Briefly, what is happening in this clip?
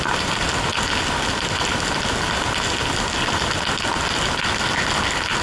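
Steady underwater crackling of a kelp-covered seabed, picked up through a GoPro's waterproof housing: an even fizzing hiss made of many tiny clicks.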